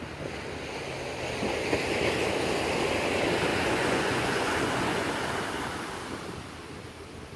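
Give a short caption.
Small ocean waves breaking on a sandy beach.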